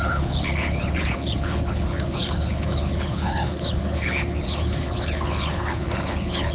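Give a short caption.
Birds calling, with many short chirps throughout, over a steady low hum.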